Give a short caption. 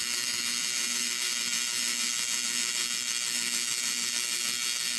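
TIG welding arc buzzing steadily as a flange is welded onto a turbo charge pipe.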